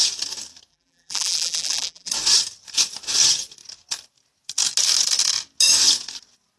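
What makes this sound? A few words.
pebbles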